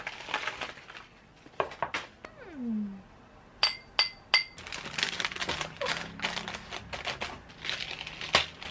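Paper and plastic packaging rustling and crinkling as a parcel is unwrapped by hand, with metal key-chain rings clinking, including three quick bright clinks about halfway through.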